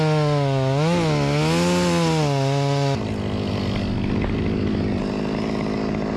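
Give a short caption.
Chainsaw cutting through a eucalyptus stem: the engine revs up and runs at full throttle under load.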